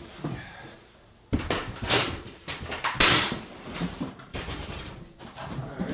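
Unboxing handling: cardboard box and packing material rustling and scraping while the metal parts of a Winnerwell camp stove are lifted out and set against the stove body, with irregular sharp knocks, the loudest about three seconds in.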